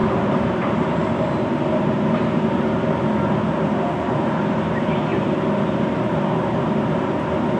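Steady mechanical hum and hiss with several held tones, even in level.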